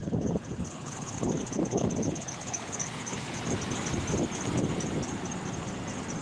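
A 1990s Chevrolet SUV rolling slowly past at low speed, its engine and tyres running under irregular wind buffeting on the microphone. A high, rapidly pulsing squeal runs over it and stops near the end.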